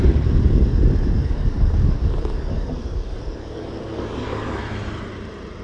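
Wind buffeting the microphone of a handlebar camera on a moving road bike, a heavy low rumble that dies down over the second half.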